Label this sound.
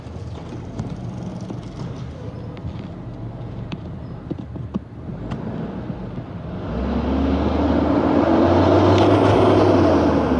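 garbage truck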